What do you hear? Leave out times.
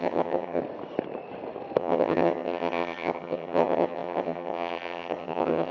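Many New Year's Eve fireworks and firecrackers going off at once, a constant rapid run of bangs and crackles with no pause.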